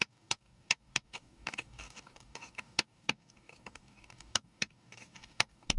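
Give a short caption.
A thin metal pick poking and scraping through wet, gritty soil and against embedded stones: a string of sharp, irregular ticks and short scrapes.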